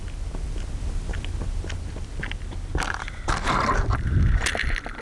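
Grass stems and seed heads brushing and crackling against a small keychain camera's housing and microphone: scattered clicks that thicken into dense rustling and crackling about three seconds in, over a steady low rumble.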